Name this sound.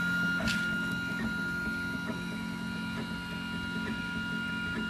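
3D printer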